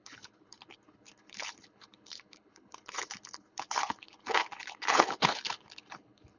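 Foil trading card pack and clear plastic wrapping being crinkled in the hands and torn open: a run of short, crackly rustles, busiest in the second half.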